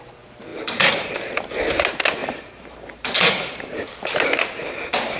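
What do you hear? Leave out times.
Spring-powered airsoft guns firing: a scatter of sharp snaps and clacks.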